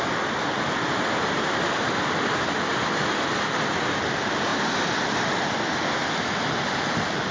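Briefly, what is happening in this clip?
Sea surf breaking on rocks below a cliff: a steady rushing wash that rises and falls slowly as the waves come in.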